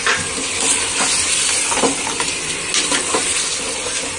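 Beef pieces sizzling as they fry in oil in a pressure cooker, stirred with a steel ladle that scrapes and knocks against the pot now and then, one sharper knock about two and a half seconds in.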